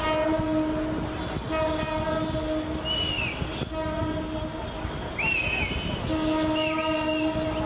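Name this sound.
train horn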